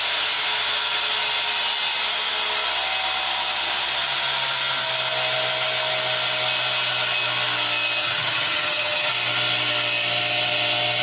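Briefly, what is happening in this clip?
Circular saw cutting through a solid-wood butcher-block slab, running steadily under load with a continuous whine. It is fitted with a dull general-purpose blade rather than a finishing blade and is being fed slowly.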